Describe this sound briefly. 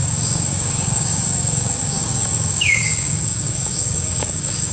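Insects droning on one steady high pitch over a low background rumble.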